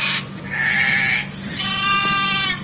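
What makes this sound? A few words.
bleating animal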